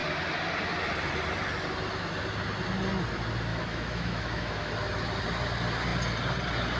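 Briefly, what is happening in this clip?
Diesel engines of a line of trucks, some loaded with sugarcane, running steadily as they pass one after another on a hairpin bend.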